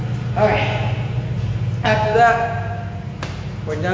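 A man talking in two short bursts, over a steady low hum.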